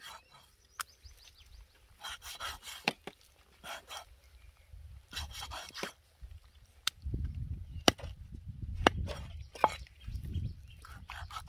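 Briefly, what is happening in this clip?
Rough scraping or rubbing strokes in short bouts.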